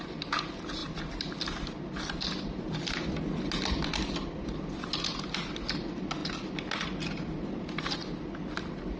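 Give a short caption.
Plastic toys clicking and rattling as they are handled and moved about in a cardboard box.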